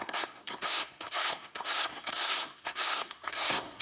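A carrot scraped back and forth over the blades of a plastic julienne grater, cutting it into thin shreds, in a steady rhythm of quick rasping strokes, about two to three a second.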